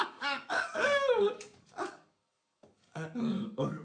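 A man laughing in a run of short, high-pitched cackling pulses for about two seconds, then a brief pause and more voice near the end.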